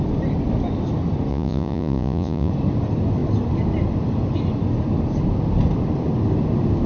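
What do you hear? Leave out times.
Steady road and engine noise heard inside a moving car's cabin: an even, low rumble with no sudden events.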